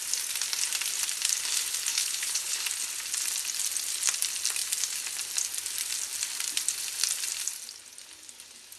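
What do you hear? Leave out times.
Two masala-coated red snapper shallow-frying in coconut oil, sizzling with dense crackling spatter.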